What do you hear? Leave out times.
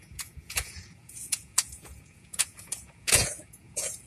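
Irregular light clicks and three louder knocks, over a faint steady cabin hum.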